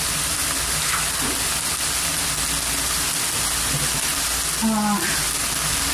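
Cubed pork sizzling steadily in a ceramic-coated pan with a little liquid, a fine even crackle and spatter. A brief voice-like sound about four and a half seconds in.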